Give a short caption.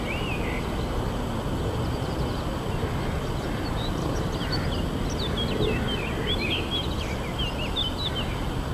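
Songbirds twittering in scattered bursts of quick chirps, over a steady low hum of distant town ambience.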